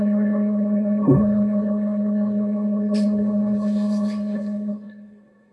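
A metal singing bowl struck once and ringing with a steady low tone and several higher overtones, with a sharp knock about a second in. The ringing dies away quickly about four and a half seconds in, as if damped.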